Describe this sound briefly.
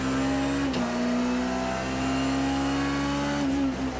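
BMW E30 M3's four-cylinder engine, heard inside the cabin, run hard near 8,000 rpm at full throttle.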